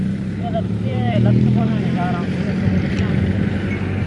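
An engine running steadily with a low, even hum. A faint voice calls out during the first half.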